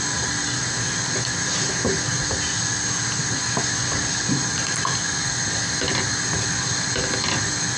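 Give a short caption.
Wooden spoon stirring thick barley-flour porridge in a stainless steel saucepan: irregular scrapes and knocks of the spoon against the pan, over a steady background hum.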